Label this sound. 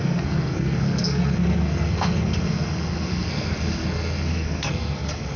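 vehicle engine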